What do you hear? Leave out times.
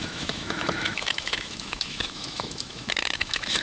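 A small curved knife carving out the bowl of a fresh wooden spoon: a run of short scraping cuts and sharp clicks as the blade shaves the wood, coming in bursts.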